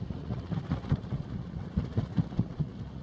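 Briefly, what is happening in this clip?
Wind buffeting the microphone: a steady low rumble with rapid, uneven thumps.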